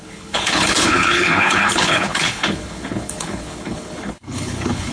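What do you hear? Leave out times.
Epson L360 ink-tank inkjet printer printing a page.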